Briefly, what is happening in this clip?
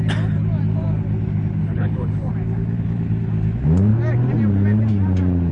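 Tuned Toyota Supra's straight-six engine running loud and steady.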